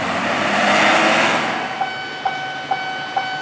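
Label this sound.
crossing bell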